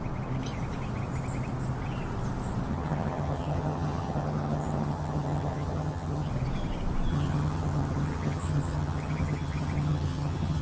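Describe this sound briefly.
A steady low rumble with a faint hum, with small scattered bird chirps and a few short, rapid chattering trills above it.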